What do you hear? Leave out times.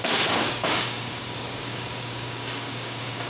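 Workshop power-tool sounds in several short stretches.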